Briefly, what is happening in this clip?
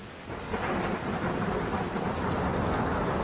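Thunderstorm: a steady hiss of rain.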